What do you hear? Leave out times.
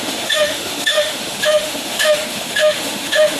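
Old black Insaf Daska single-cylinder diesel engine running a tube well pump at slow speed.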